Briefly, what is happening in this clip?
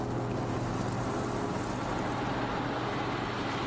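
Claas Lexion 750 combine harvester running alongside a grain trailer: a steady machine drone with a held hum.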